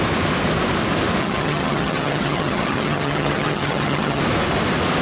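Steady rushing of wind on the camera microphone, an even noise with a low flutter and no separate events.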